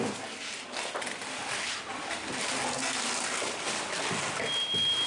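Continuous rustling and handling noise with scattered small clicks, like paper or plastic sheets being handled. Near the end there is a brief high, steady beep.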